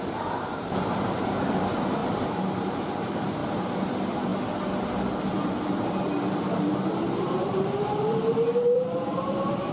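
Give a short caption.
Metro suburban electric train, an X'Trapolis 100, pulling out of an underground platform.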